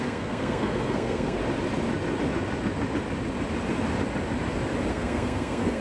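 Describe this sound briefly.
CSX double-stack container train rolling past at steady speed: a continuous, even running noise of the cars and their wheels on the rails, with no horn.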